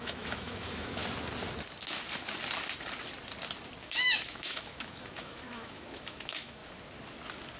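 Dry grass and twigs crackling, with several sharp separate snaps, as a bundle of dry grass is gathered and handled. A short falling chirp comes about four seconds in.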